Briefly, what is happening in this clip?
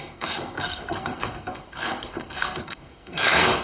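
A cordless power ratchet runs in short trigger bursts, tightening the nuts of a new carbide runner on a snowmobile ski.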